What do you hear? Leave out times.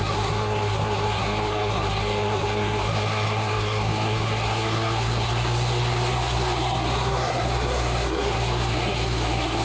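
Swaraj 744 XT tractor's three-cylinder diesel engine running steadily under heavy load, pulling a fully loaded trolley up a sandy slope.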